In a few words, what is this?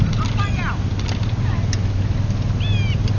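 bird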